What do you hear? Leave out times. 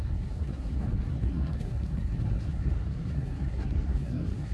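Car driving, heard from inside the cabin.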